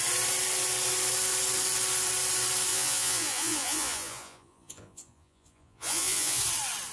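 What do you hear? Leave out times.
Small electric drill-driver backing screws out of an RC car chassis.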